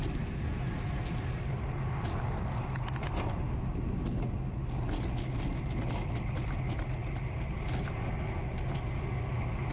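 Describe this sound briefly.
Road bicycle riding along a paved road, heard from a handlebar-mounted action camera: a steady low rumble of wind and tyre noise.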